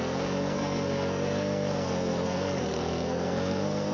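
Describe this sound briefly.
Stihl FS 55R two-stroke gas string trimmer running at a steady high throttle while edging grass along concrete.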